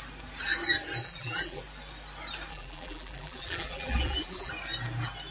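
Small birds chirping: quick, wavering high twitters in short bursts with pauses between them.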